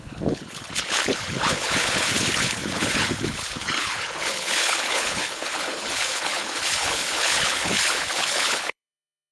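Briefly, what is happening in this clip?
Wind buffeting the microphone over water sloshing and splashing as a man wades through icy shallow water.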